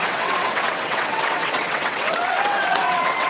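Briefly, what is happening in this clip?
Long, steady applause from a large audience.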